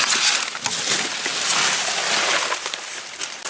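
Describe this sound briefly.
Plastic bags, cellophane and bubble wrap crinkling and rustling without a break as hands dig through trash in a dumpster, with many small knocks and crackles from items being shifted.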